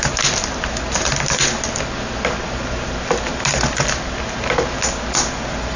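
Computer keyboard being typed on: faint, irregular keystrokes with a short pause in the middle.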